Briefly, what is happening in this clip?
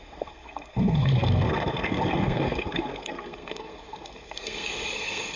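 Scuba diver breathing through a regulator underwater.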